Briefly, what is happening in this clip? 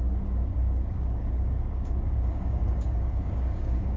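Fishing boat's engine running with a steady low drone.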